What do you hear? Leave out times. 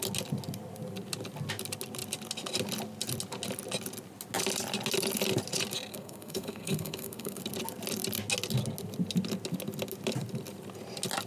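Small screwdriver and fingers working on a plastic 1/16-scale RC truck chassis, taking out the leaf-spring screws: scattered light clicks, ticks and scrapes of screws and plastic parts.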